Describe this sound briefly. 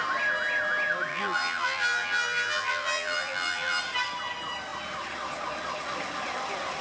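Sirens.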